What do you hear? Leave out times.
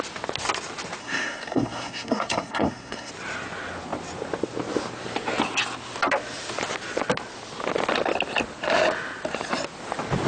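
Handling noise: scattered clicks, knocks and rustling at irregular intervals.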